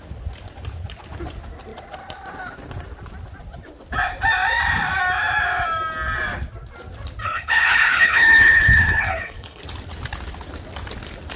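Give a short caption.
Roosters crowing.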